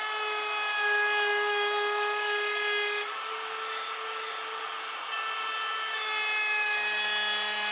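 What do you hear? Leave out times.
Makita cordless trim router running as it routes a dado across half-inch plywood, a steady whine that shifts in pitch as the bit cuts.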